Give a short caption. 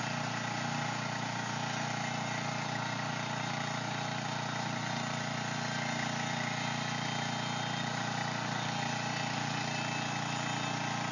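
Portable band sawmill's small gasoline engine running steadily while its band blade saws through a log, the saw head pushed along the track by hand.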